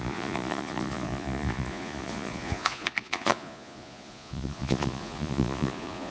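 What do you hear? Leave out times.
Skateboard wheels rolling over rough concrete, rising and falling as the rider pushes. Several sharp clacks of the board popping and landing break in.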